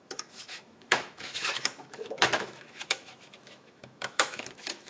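Hobby knife drawn along a ruler, cutting a thin styrene plastic sheet into a strip: a series of short, scratchy strokes with sharp clicks, several times over.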